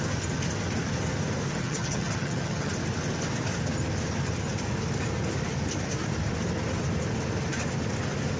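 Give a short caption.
Steady machine noise of a watermelon harvesting rig: the truck's engine and the belt conveyor running, with a continuous rumble and clatter.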